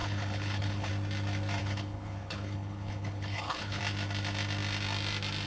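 Twin-magnetron microwave oven running flat out: its microwave oven transformers give a loud, steady deep hum, with a rough crackling hiss over it from plasma and arcing in the cavity as the light bulbs inside burn.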